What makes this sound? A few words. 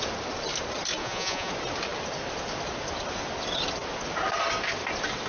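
pooper scooper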